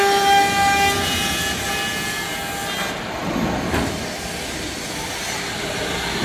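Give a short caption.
Spindle of a five-axis CNC cutting machine trimming the edge of a moulded plastic suitcase shell.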